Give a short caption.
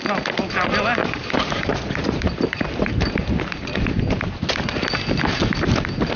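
Runners' footsteps: many quick strikes of trail shoes on a gravel path, with indistinct voices in the background.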